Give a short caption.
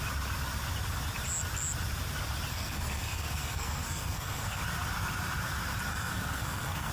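Countryside ambience: insects trilling.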